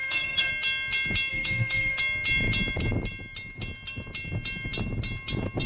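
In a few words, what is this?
train horn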